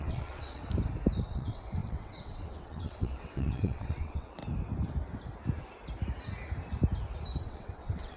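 A bird repeating a short high chirp over and over, about three times a second and very evenly, with a low uneven gusty rumble underneath.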